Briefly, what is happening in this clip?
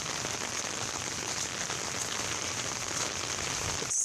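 Steady rain falling, an even hiss with fine drop ticks.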